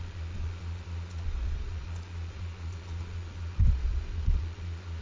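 Computer keyboard typing and mouse clicks while a value is entered, over a steady low electrical hum, with a few short dull low thumps in the second half.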